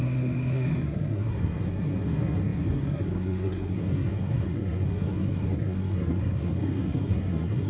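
City bus engine running steadily, heard from inside the passenger cabin, with a low even hum whose note shifts about a second in. A single short tick sounds midway through.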